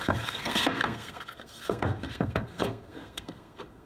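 Handling of a drilled plywood board and a steel Forstner bit: a run of light wooden knocks and clicks with scraping, as the bit's shank is pushed against a hole that is too tight for it. The knocks thin out near the end.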